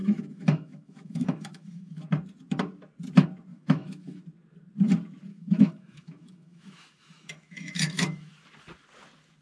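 Metal clanks and scrapes from a steel ammo-can tent stove and its stovepipe being handled and fitted: a string of sharp knocks, about one or two a second, over a low drone. A longer, louder scrape comes near the end.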